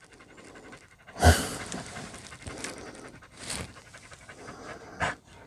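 Two dogs panting fast, hot after exercise. A thump about one and a half seconds in and a few short knocks or rustles later.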